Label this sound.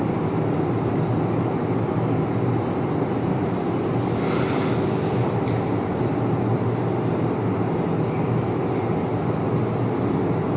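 background noise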